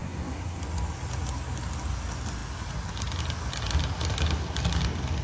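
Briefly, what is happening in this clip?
HO scale model freight train, a CP F7A diesel with boxcars and flatcars, running past on the track.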